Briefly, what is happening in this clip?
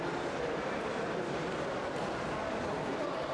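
Spectators in a large sports hall shouting and calling out during an amateur boxing bout, a steady din of voices.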